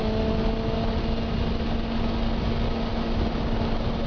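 Kawasaki Ninja ZX-6R inline-four engine running at a steady cruise on the motorway, with a constant pitch after a slight dip at the start. Heavy wind and road rush lies under it.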